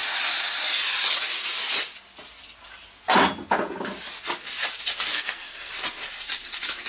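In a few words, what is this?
aerosol spray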